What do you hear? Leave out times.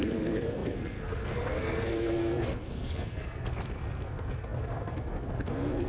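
Off-road motorcycle engine running hard at speed, its pitch rising and falling with the throttle, over a heavy low rumble.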